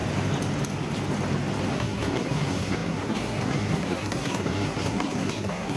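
Steady low diesel hum from the standing passenger train, under a continuous rattling hiss of suitcase wheels rolling over the concrete platform, with scattered small clicks.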